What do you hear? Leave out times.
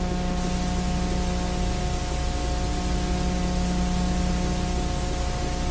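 Steady electrical hum under a layer of hiss.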